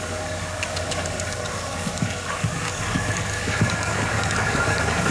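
A horse cantering on a sand arena, its hooves striking the sand in soft repeated footfalls that grow louder and clearer from about halfway through.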